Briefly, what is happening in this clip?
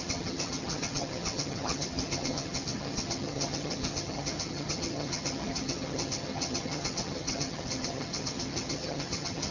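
Aquarium equipment running: a steady low hum under a fast, even crackle that does not change.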